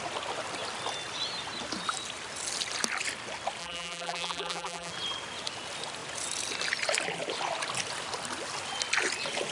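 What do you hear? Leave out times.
Water trickling and lapping on a river.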